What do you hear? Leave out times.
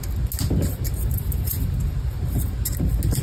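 Foil shielding and braided mesh of a Cat8 cable being peeled apart and untwisted by hand: faint, scattered crinkles and ticks.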